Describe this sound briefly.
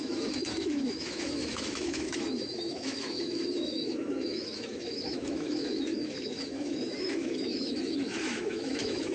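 A flock of Rangdar and Bhatia fancy pigeons cooing continuously, many voices overlapping, with a few brief clatters.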